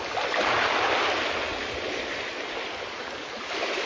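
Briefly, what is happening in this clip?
Small sea waves washing in over a pebbly, rocky shoreline.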